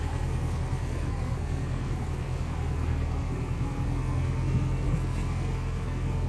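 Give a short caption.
A vehicle's engine running steadily as it drives through floodwater over a road, with the churned water rushing and splashing around it.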